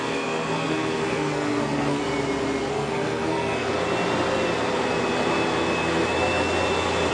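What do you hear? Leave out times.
Kenmore Progressive canister vacuum cleaner (model 116.20712000) running steadily while its power nozzle is pushed back and forth over carpet: a constant rushing hum with a high whine that wavers slightly in pitch. Its early Panasonic-built motor gives the odd sound peculiar to this model.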